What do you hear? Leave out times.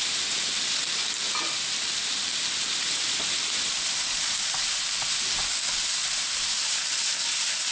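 Diced lamb frying in a hot oiled pan.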